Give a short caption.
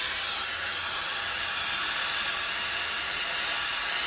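Handheld soldering torch flame hissing steadily as it heats a copper refrigerant line joint for soldering.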